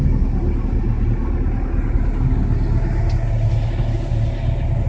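Volvo EC210 crawler excavator's diesel engine running steadily, a low even drone while the machine travels.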